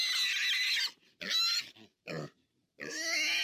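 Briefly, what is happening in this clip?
Domestic pig squealing over and over.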